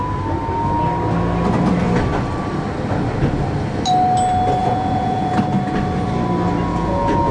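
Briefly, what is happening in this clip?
Toyohashi Railway T1000 low-floor tram running on street track, heard from the cab: its inverter traction motors whine, rising in pitch as it picks up speed.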